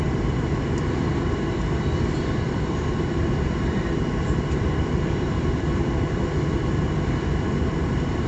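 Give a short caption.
Steady cabin noise of a Boeing 737-800 taxiing on its CFM56 engines at low thrust.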